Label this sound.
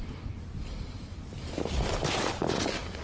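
breathing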